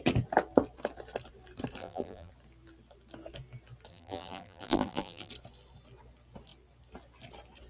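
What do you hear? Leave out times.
Plastic wrap and pack wrappers of a Donruss Optic basketball mega box crinkling and tearing as the box is opened by gloved hands.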